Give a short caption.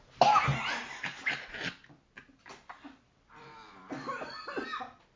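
A teenage boy coughing on a foul skunk-flavoured Bean Boozled jelly bean, mixed with laughter.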